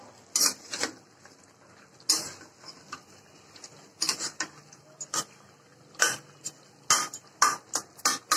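Spatula scraping and knocking against a metal cooking pot while stirring fish pieces through onion and spice masala. The sound is a run of irregular clinks and scrapes, some in quick pairs, with short pauses between.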